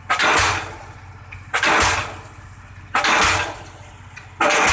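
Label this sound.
pile driver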